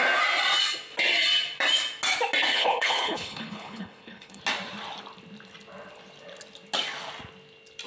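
Chicken pieces going into a pot of wet masala and stirred with a metal spatula: wet squelching and spatula scraping against the metal pot, dense for the first three seconds or so, then a few lighter strokes.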